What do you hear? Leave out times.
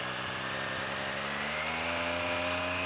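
Triumph Street Triple 765 RS's 765 cc inline three-cylinder engine revved in neutral.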